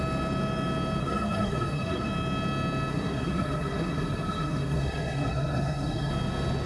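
Airbus AS350 B3 helicopter's single turboshaft engine and rotors heard from inside the cabin during climb-out after takeoff: a loud, steady low drone with an even, high turbine whine over it.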